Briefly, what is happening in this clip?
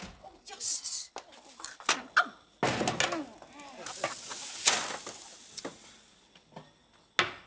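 Scattered knocks and clunks from a door, footsteps and a metal saucepan handled on a gas stove.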